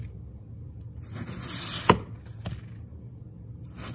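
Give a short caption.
Wavy crinkle-cut knife slicing down through a block of green floral foam.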